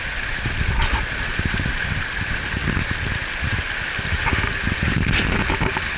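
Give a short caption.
Small mountain stream rushing and splashing down over rocks in a steady hiss, with a few short, dull bumps.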